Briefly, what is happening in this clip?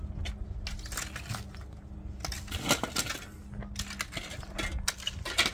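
A metal shovel and rake scraping and striking stony soil and gravel, with irregular clinks and scrapes of steel on stones.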